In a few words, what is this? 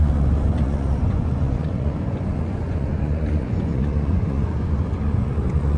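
outdoor ambience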